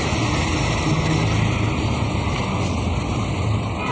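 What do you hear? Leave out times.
Steady rumbling background noise with an even hiss.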